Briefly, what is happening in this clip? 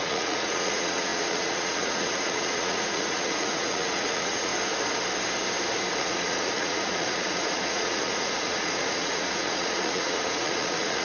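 Steady whir of a small electric motor running on the repair bench, a constant hum that does not change.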